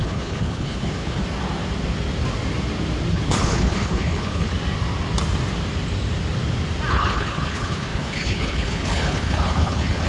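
Badminton racket strings striking a shuttlecock during a doubles rally: two sharp cracks about two seconds apart in the middle, and a fainter one near the end, over a steady low rumble in a large indoor hall with voices in the background.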